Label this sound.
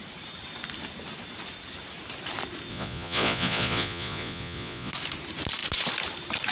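twigs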